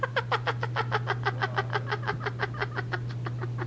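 A woman's high-pitched cackling laugh: a fast run of short 'ha' pulses, about seven a second, that tails off and fades near the end.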